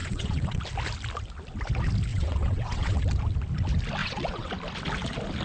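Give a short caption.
A folding touring kayak being paddled through choppy water: double-blade paddle strokes and water splashing and lapping against the hull.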